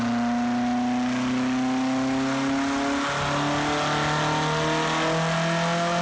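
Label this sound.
car engine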